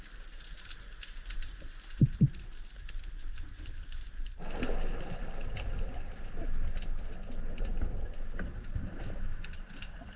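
Underwater ambience picked up by a diving camera: a constant fine crackling, with two low knocks close together about two and a half seconds in. About four and a half seconds in, a rougher rushing water noise sets in and stays.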